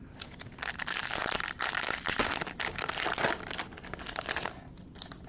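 Foil wrapper of a hockey card pack crinkling and tearing as it is opened by hand: a dense run of crackling from about half a second in to near the end, with the sharpest snaps in the middle.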